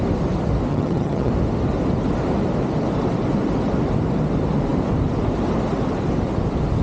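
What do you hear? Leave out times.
Wind buffeting the microphone over the steady rush of white water churning along the hull of a ship under way at sea.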